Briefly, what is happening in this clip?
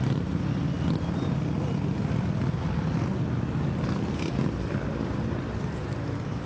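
Motorcycle engines running steadily together.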